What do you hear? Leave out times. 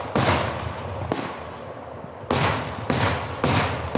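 Daytime aerial firework shells bursting with sharp bangs.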